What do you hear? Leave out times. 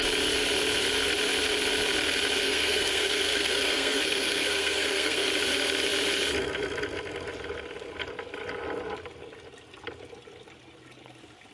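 A paint roller sleeve spinning at high speed in a hose-driven Roller Chamber cleaner: a steady hiss of spraying water over a whirring hum.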